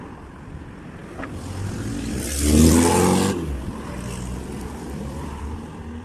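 A hatchback car drives past close by, its engine and tyre noise swelling to a peak about three seconds in and then fading, over the steady hum of other street traffic.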